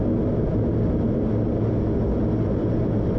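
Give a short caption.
ATR turboprop engines and propellers heard from inside the cockpit, running steadily as a drone with a low propeller hum while the aircraft rolls along the runway after landing.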